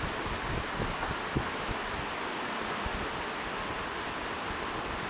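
Steady rushing of a fast river's current, with wind buffeting the microphone in low rumbles; one light knock about one and a half seconds in.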